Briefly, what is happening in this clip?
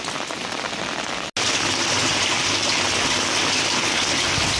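Heavy rain falling on stone paving and walls: a steady hiss of rain with scattered separate drops.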